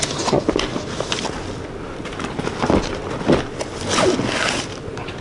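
Nylon sling backpack being handled: fabric rustling and swishing, with a few light clicks from its straps and fittings.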